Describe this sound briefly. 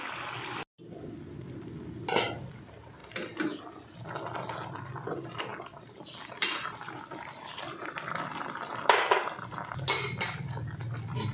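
Stovetop cooking sounds: a spatula scraping and stirring a reddish paste frying in a metal pan.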